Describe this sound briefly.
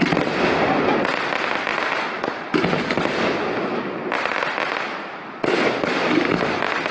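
Fireworks display.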